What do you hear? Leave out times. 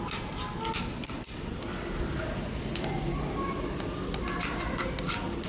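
Metal parts of an Aqualung Titan regulator first stage being handled and screwed together by hand: scattered light clicks and taps.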